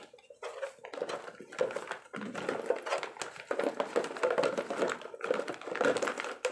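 Hands packing plastic bags, bottle parts and an ice pack into an insulated cooler bag: irregular plastic crinkling and rustling with light taps and knocks, the sharpest knock about five and a half seconds in.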